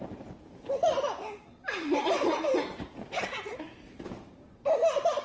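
Baby laughing hard in about four bursts of belly laughs, the longest a little over a second in.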